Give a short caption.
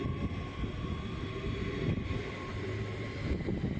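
4000 class electric multiple unit moving past close along the platform: a steady rumble of wheels on rail with a steady electric motor whine.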